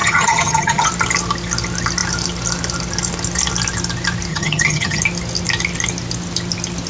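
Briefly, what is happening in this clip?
Warm melted spiced clarified butter poured from a pot through a fine-mesh strainer into a plastic jug.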